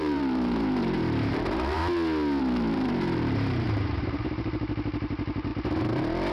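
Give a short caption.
Kawasaki Ninja 250R parallel-twin engine breathing through a full Tyga exhaust system: after a few faint clicks.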